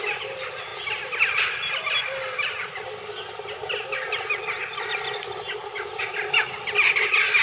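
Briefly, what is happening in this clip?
Birds calling.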